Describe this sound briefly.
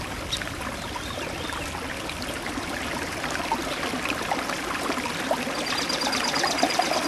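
Running water: a steady rushing, trickling sound that slowly grows louder.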